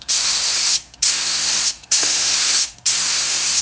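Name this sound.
spray gun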